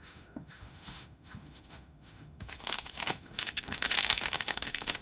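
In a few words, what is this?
booster pack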